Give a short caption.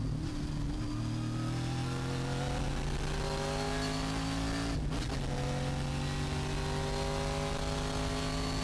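TA2 race car's V8 engine at full throttle, heard from inside the cockpit.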